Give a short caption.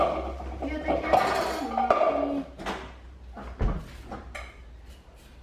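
Dishes and a metal bowl clinking and clattering as they are handled at a kitchen counter.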